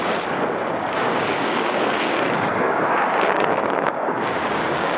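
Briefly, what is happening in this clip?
Airflow rushing over the microphone of a camera worn in paraglider flight, buffeting unevenly.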